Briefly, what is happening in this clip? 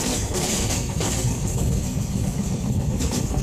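Train running along the track, heard from inside the carriage: a steady rumble with irregular clacks of the wheels over rail joints, a few of them louder.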